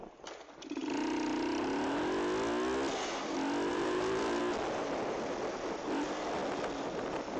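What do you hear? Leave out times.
Motorcycle engine accelerating hard, loud and close, its pitch climbing and dropping back several times as it shifts through the gears.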